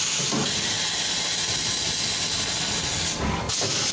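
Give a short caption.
Automatic laser saw-segment welding machine working through its cycle.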